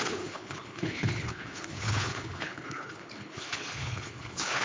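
Scattered stage handling noises: rustling of paper sheets, shuffling and a few soft knocks, with a louder rustle shortly before the end.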